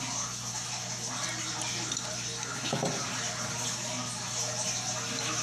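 Brass shower-valve fittings and short plastic pipe pieces handled by hand over a steady background hum, with two small clicks a little under a second apart near the middle as pieces are pulled off and set down.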